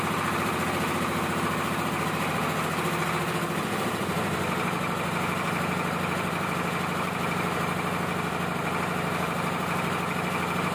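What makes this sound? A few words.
diesel engine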